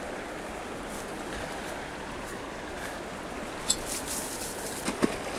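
Steady rush of flowing river water. Near the end come a few short clicks and rustles of handling as a rope-tied rake is swung and thrown into the shallows.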